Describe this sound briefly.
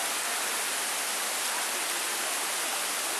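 The Karaçay river running fast over rocks and rapids, a steady rushing of water.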